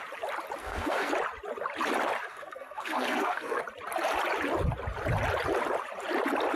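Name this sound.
lake waves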